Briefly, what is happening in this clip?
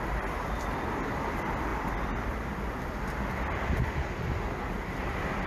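Steady city street ambience: a continuous rumble and rush of passing traffic.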